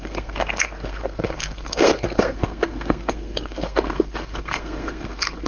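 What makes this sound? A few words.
eating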